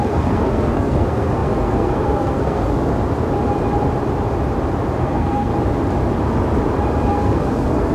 Grevenbroich, Germany - Garzweiler mine atmosphere at night, distant bleeping trains
The trains carrying coal from the mine to the nearby power stations bleep as they move. It is a stormy night and the sound come and goes in the wind.
1 November 2012, ~18:00